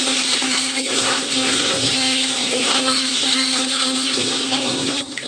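Sliced onions, green chillies and garlic sizzling in hot oil in a metal kadhai while being stirred with a flat spatula, with a few light scrapes of the spatula on the pan. A steady low hum runs underneath, and the sizzle drops away shortly before the end.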